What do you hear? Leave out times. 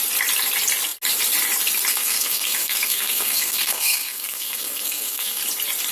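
Chicken fillets frying in hot oil in a pan, a steady sizzle, with a few light clicks of a metal spoon against the pan.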